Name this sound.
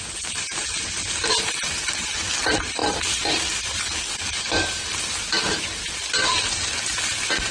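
stir-frying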